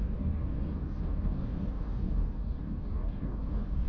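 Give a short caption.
Steady road and engine rumble of a moving car, heard from inside the cabin, with faint scattered ticks over it.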